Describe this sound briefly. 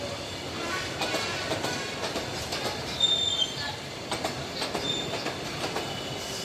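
Freight train of oil tank wagons rolling past close by, its steel wheels running steadily on the rails.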